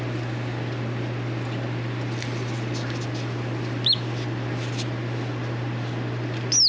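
A two-day-old chick peeping: one high, falling peep about three and a half seconds in, then a quick run of three or four louder ones near the end, as it protests being held on its back. A steady low hum lies under it.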